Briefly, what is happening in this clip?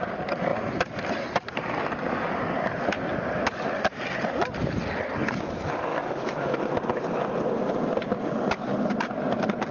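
Skateboard wheels rolling steadily over worn concrete, a continuous rumble with many sharp clicks.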